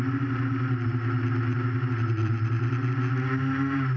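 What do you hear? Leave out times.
Electric motors and propellers of a 3D quadcopter buzzing right beside the camera: a loud, steady multi-tone hum that wavers slightly in pitch as the throttle changes.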